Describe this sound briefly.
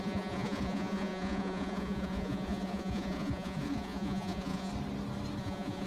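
An Airbus A319 being pushed back by a tow tractor: a steady mechanical drone made of several even hums and a higher whine.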